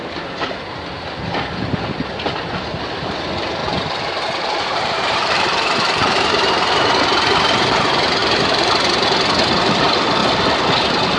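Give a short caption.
Diesel-hauled passenger train running, heard from aboard: wheels clicking over the rail joints and a steady running noise that grows louder as the train gathers speed.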